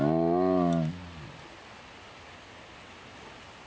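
White tiger giving one long moaning yowl, a "yell-moo", about a second and a half long, rising then falling in pitch. It is his complaint after being given a fright.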